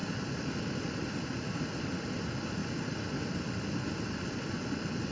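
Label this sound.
gas stove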